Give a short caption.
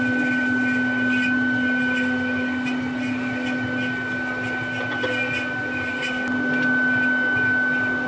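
A workshop machine running steadily, a constant low hum with a thin high whine over it, unchanging throughout. Small clicks and rustles of wooden parts being handled sound over it now and then.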